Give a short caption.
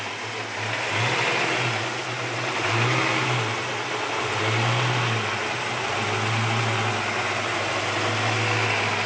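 Hot-rod engine of a 1965 GMC Suburban, topped with Edelbrock carburetors, idling with a pulsing beat.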